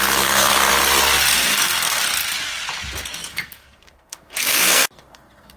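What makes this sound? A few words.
power tool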